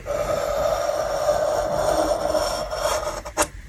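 A drawing compass's pencil lead scraping on paper as the compass is swung round to draw a circle: a steady scratching lasting about three seconds, followed by a light click near the end.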